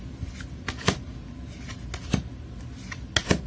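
Tarot cards being handled and shuffled: scattered sharp snaps and clicks of card stock, the loudest a little over half a second in and a close pair about three seconds in.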